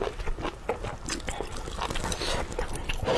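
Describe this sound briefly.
Eating luosifen rice noodle soup: slurping noodles and chewing, with irregular crunching and wet mouth clicks from the toppings.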